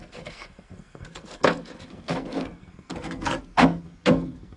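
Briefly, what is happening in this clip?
Metal clanks and knocks as a small grill's grate and parts are handled.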